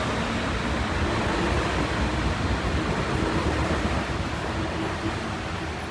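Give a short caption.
New York City subway train rumbling past.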